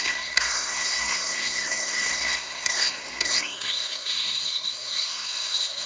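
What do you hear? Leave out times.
Hand wire brush scrubbing rust off a steel chain clamped in a vise, in quick irregular strokes.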